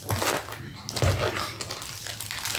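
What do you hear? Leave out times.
Plastic packaging crinkling and rustling in short, irregular bursts as it is handled: the tightly packed little bags of square diamond-painting drills in their plastic wrapper.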